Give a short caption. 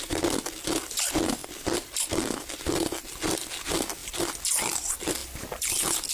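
Crushed ice being bitten and chewed.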